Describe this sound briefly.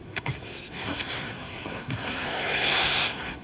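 A person's noisy breathing.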